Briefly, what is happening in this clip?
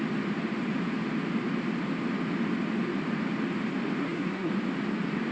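Steady, even rushing of river water, with no distinct sounds standing out.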